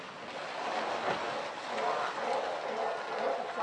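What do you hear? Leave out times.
Steady splashing of a water jet spraying into the polar bear pool, with a murmur of visitors' voices in the background.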